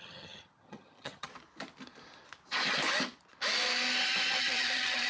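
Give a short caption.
Light clicks and knocks of handling.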